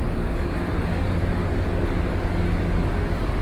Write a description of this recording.
Walking in the station, From the station hall, Through the underpass, Then toward the station platform